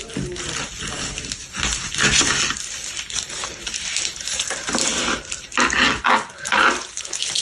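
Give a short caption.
A roasted eggplant being slit with a knife and torn open by hands in disposable plastic gloves: soft crinkling and tearing of the charred skin and gloves.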